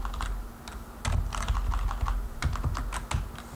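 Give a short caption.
Computer keyboard being typed on: irregular runs of keystroke clicks with short pauses between them.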